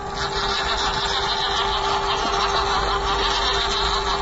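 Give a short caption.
Electric motor and two-speed gearbox of a 1/16-scale WPL RC crawler truck whirring with a steady whine.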